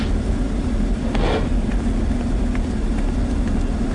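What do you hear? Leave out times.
Loud, steady machine drone with a low hum and rumble, typical of industrial plant machinery.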